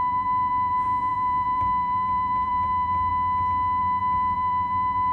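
A steady single-pitch audio test tone, transmitted by a Cobra 29 NW Classic CB radio and heard through the speaker of a second CB radio monitoring it. Weak overtones sit above the tone: the distortion that shows while the transmitter is being driven to full modulation during TX audio level alignment.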